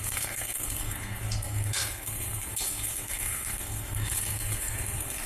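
Onion pakoras deep-frying in hot oil in a kadhai, a steady sizzle and crackle, with a slotted spoon clicking against the pan twice, about two seconds in and again a moment later.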